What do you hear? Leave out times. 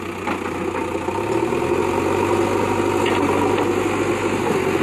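JCB 3DX backhoe loader's diesel engine running under working load. It revs up and falls back several times as the loader bucket pushes and lifts soil.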